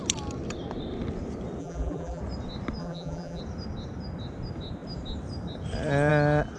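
Metal carabiners clicking as they are clipped onto a steel cable, against a steady outdoor rustle, with a bird repeating a high chirp about twice a second. Near the end comes a loud, short, held and wavering voice sound.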